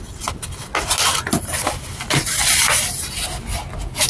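Paper rustling and crinkling as the pages and a paper tag of a handmade junk journal are handled and slid into a pocket: light, irregular rustles with a few sharper crinkles.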